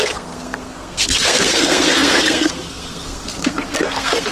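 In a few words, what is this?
water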